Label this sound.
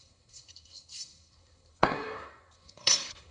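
wood block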